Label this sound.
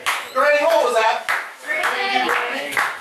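clapping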